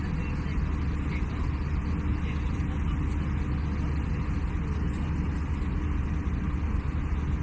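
Steady cabin noise of an Airbus A320-family jet in cruise, heard from inside the cabin over the wing: a constant deep engine drone and airflow rush with a faint steady hum.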